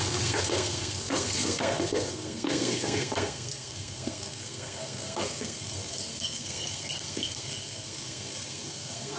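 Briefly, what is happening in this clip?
Drumstick pieces and vegetables sizzling in oil in an aluminium pot while being stirred and scraped with a wooden spatula.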